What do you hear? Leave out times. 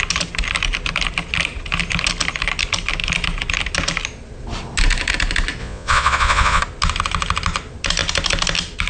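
Stock Drop CTRL mechanical keyboard with Kailh Speed Silver linear switches being typed on.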